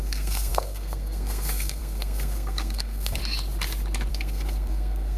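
Dry cookie mix poured into a stainless steel bowl, with light pattering and the scrape of a silicone spatula against the bowl, over a steady low rumble.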